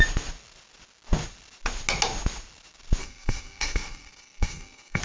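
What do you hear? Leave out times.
Handling noise from a handheld camera being carried through rooms.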